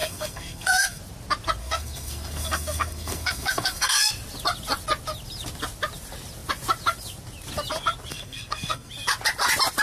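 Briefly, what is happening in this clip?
Domestic chickens clucking in a run, many short clucks with several louder calls scattered through.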